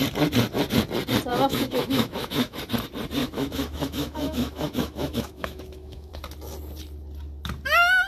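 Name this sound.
hand saw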